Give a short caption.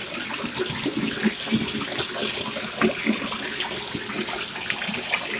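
Water running steadily into a bathtub, with many small splashes as a soapy puppy moves about in the water.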